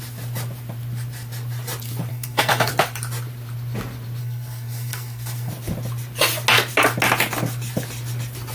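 Drawing tools scratching and tapping on paper, in two short busy spells about two and a half seconds in and about six and a half seconds in, over a steady low hum.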